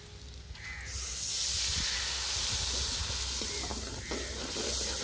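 Water poured into hot oil in a large aluminium wok: from about half a second in, a loud, steady hiss and sizzle as it hits the oil and flashes to steam. A few knocks of the metal ladle against the pot come near the middle.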